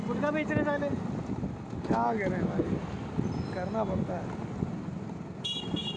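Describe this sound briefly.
Motorcycle riding through city traffic: a steady engine and road rumble.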